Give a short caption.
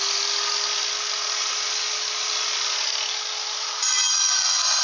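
Large angle grinder cutting into a stone block.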